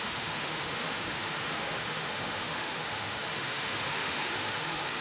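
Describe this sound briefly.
Steady rushing machine noise that holds one even level throughout, with no strokes or changes in pitch.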